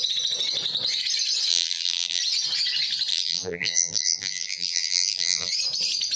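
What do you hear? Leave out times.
A flock of small birds chirping and chattering densely and continuously.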